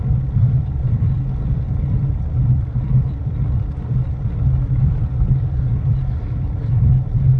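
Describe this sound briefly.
Steady wind rush and road rumble on a cyclist's camera microphone while riding on the road, loudest in the low range and fluctuating without let-up.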